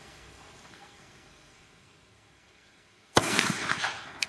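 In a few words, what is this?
rifle shot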